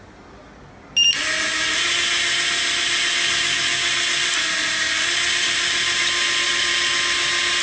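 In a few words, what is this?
electric motor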